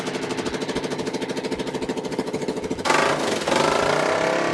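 Kawasaki KLR650 single-cylinder four-stroke engine running with an even, rapid beat, then louder and rougher from about two and a half seconds in. It runs through an FMF exhaust with a broken pipe, which makes it loud.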